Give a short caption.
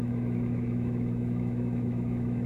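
Steady low electrical hum of reef-aquarium pumps, heard through the water by a camera submerged in the tank.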